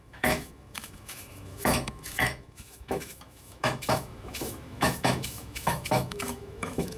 Young-CHUAN palanquin 永川大轎 - Wood scupturing
The traditional artisan using the graver to sculpture the delicate wood. 工藝師使用雕刻刀精細雕刻轎腳